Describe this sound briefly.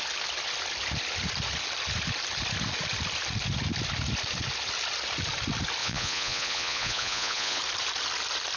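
Footsteps on meadow grass, evenly paced.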